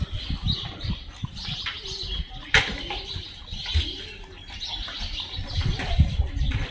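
Pigeons cooing in short low arching calls, with small birds chirping. A sharp click about two and a half seconds in and a louder knock near the end.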